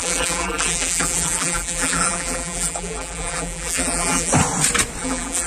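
Footsteps scuffing on sandy, gritty ground, an irregular string of short knocks, over a steady high-pitched drone of forest insects.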